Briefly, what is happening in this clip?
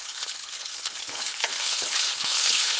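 Hot oil sizzling in a frying pan as a tempering of mustard seeds and urad dal fries with freshly added green chillies and coriander leaves.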